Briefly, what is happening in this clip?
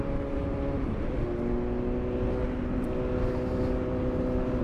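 Motorcycle engine under way, running at a steady pitch.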